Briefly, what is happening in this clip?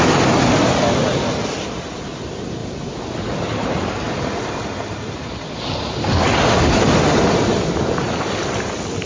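Small sea waves washing up over sand and pebbles at the water's edge.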